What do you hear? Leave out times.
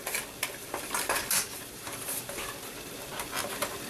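A hard drive in its plastic carrier being worked into the drive bay of a Dell desktop case: irregular clicks, taps and scrapes of plastic against sheet metal, with a few sharper clicks scattered through.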